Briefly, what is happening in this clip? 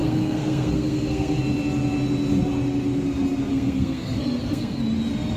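Karosa B951E city bus heard from inside the passenger cabin while driving: a steady engine and drivetrain drone with a pitched hum that falls late on as the bus eases off.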